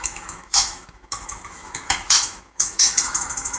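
Computer keyboard typing: irregular keystrokes with a few louder key strikes, as a short terminal command is typed and Enter is pressed several times.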